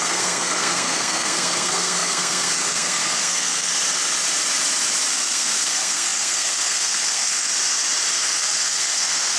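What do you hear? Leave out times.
Steady, loud machinery noise from a corn grain dryer while shelled corn pours from a tipping trailer into the dryer's intake hopper.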